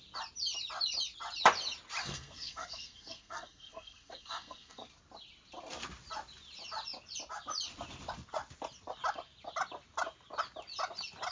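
Hens clucking in quick repeated notes, with the high peeping of young chicks over them at times. A sharp knock about one and a half seconds in, and a few dull thumps later.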